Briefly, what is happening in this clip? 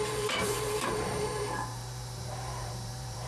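Ganesh Cyclone 32-NCY CNC Swiss-type lathe running through a cycle. A steady hum carries a few sharp clicks.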